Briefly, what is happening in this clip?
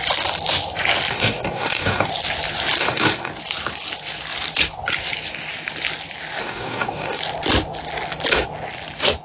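Close-miked handling sounds of slime making.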